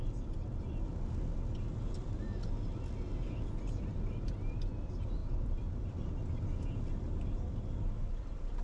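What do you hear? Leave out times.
Steady road noise heard from inside a car cruising on a wet expressway: a deep, even rumble of engine and tyres with a hiss of tyres on the wet road above it.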